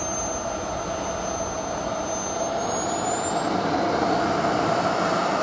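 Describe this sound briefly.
Small jet turbine (Jetman 160) of a large RC model jet running as it taxis: a high whistle that rises and falls with the throttle over a steady rushing hiss, growing louder as it comes close.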